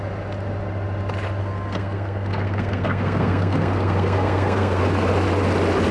Saint James Lake draining with machines